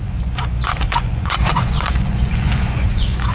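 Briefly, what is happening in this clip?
A few short, sharp plastic clicks and knocks as a plastic hole punch is handled and opened, over a faint low steady hum.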